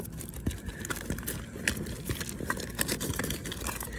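Hand rummaging through a purse: irregular small clicks, taps and rustles as the contents are moved about.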